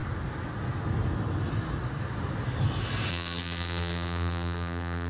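Car driving, heard from inside the cabin: a steady low engine and road rumble, with a brief swell of hiss about two and a half seconds in.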